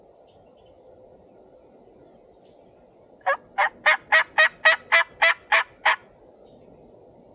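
Wild turkey yelping: a run of about ten short, evenly spaced yelps, about four a second, lasting under three seconds.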